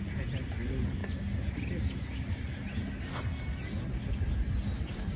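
Birds calling with short falling whistles, three in a row about two seconds apart, over low outdoor background noise.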